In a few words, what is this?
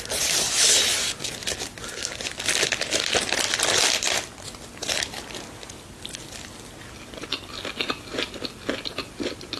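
food packaging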